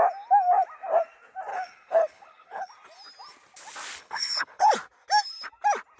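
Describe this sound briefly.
Many harnessed sled huskies barking, yelping and howling all at once, the excited racket of sled dogs eager to run.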